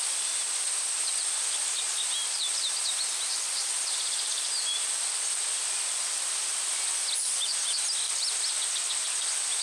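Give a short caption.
Forest ambience: small birds chirping and trilling in bouts over a soft steady hiss and a constant high-pitched tone.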